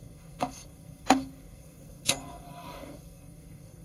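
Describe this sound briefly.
Spatula clicking and knocking against a non-stick tawa as fried roat are lifted off it: about six sharp, separate taps.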